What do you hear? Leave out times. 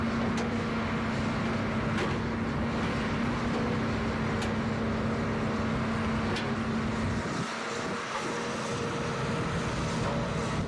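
Diesel engines of Hitachi ZAXIS hydraulic excavators running steadily under load as they dig and load earth, with a few faint knocks.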